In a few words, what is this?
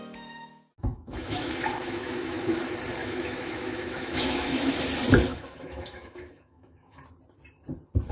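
water tap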